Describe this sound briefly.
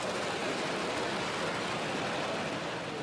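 Steady indistinct chatter of many voices in a busy hall.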